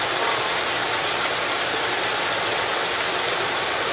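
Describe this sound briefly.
Steady, even water-like hiss.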